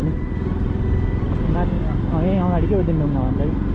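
Bajaj Pulsar NS200 motorcycle ridden slowly, its engine running steadily under a low rumble of wind on the helmet microphone. A voice sounds for a couple of seconds in the middle.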